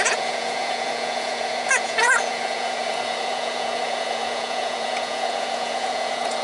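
Water in an electric brew kettle just short of boiling, heated by a 5500 W Camco element: a steady rushing noise with a faint low hum. Two short chirp-like sounds come about one and a half seconds in.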